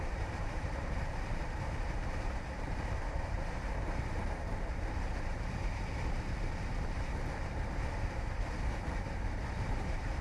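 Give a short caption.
Kawasaki ZX-10R inline-four motorcycle riding at a steady speed: engine running under the rush of wind on the helmet microphone, loud and even throughout.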